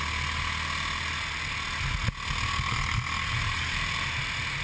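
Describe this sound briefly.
Modified 196cc GX200-type single-cylinder four-stroke kart engine running, heard from a camera mounted on the kart itself.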